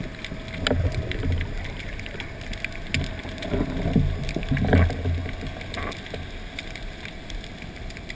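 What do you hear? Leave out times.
Muffled underwater sound from a camera in a waterproof housing during a spearfishing dive.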